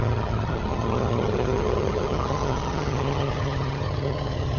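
A steady low engine drone, like a motor idling, holding a few steady tones.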